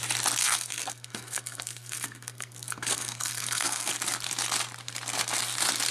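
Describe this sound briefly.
Plastic shrink wrap on a Blu-ray case being torn and peeled off, crinkling irregularly, over a steady low hum.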